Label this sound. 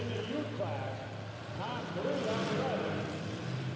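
car engine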